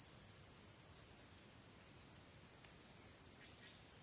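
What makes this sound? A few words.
insect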